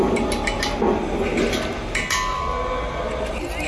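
A hand rivet tool setting rivets through a metal label on a steel LPG cylinder: a run of sharp metallic clicks and clinks, with a brief steady ringing tone in the middle.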